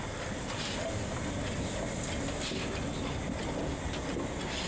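Henschel-built D h2t tank steam locomotive rolling slowly along the track with a steady low rumble. A few louder clanks from its wheels and running gear come about a second in, near the middle and near the end.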